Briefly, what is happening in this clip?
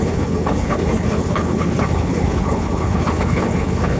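Miniature train running along its track, heard from a passenger car. A steady low engine drone runs under irregular clicks and clacks from the wheels and cars.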